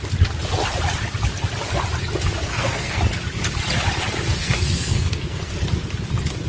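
Wind buffeting the microphone as a steady low rumble, with water lapping in the shallows.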